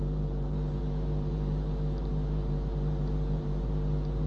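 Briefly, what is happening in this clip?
Steady low electrical hum with several fixed tones, running evenly throughout.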